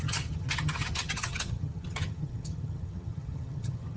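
Foil Pokémon booster pack wrapper crinkling and crackling in the hands as it is torn open and the cards are pulled out, thinning to a few light clicks of cards being handled after the first second and a half.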